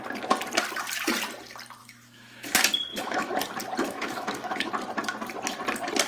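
Water sloshing and splashing in a clogged toilet bowl as a plastic bottle with its bottom cut off is pumped up and down in the drain like a plunger. There is a brief lull about one and a half seconds in.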